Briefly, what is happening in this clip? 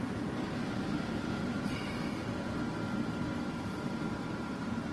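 Steady background hum of room ventilation, with a faint high whine held throughout and nothing else standing out.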